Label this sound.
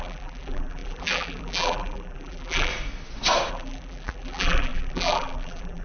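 martial arts uniform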